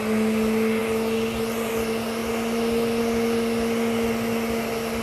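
Electric kitchen blender running at a steady full speed with a steady motor whine, blending egg white with lemon juice.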